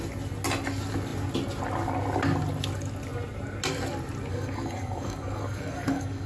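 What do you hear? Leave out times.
Steel spatula scraping and clinking against the inside of an aluminium pressure cooker as mutton and onions are stirred, with irregular sharp knocks over a steady low hum.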